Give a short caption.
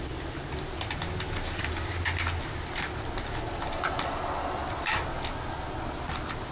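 Plastic dog puzzle feeder clicking and clacking as a dog noses and paws at its sliding lids: scattered irregular taps with a few louder knocks.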